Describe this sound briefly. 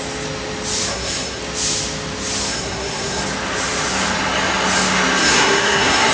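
Doosan Puma V400M CNC vertical turning lathe running under power.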